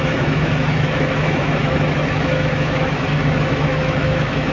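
Small pickup truck's engine idling steadily: a low, even hum with a faint higher whine over it.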